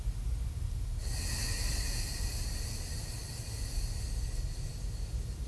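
One long, slow breath through a single nostril, the other held shut by the fingers, in alternate-nostril breathing: an airy hiss that starts about half a second in and fades near the end.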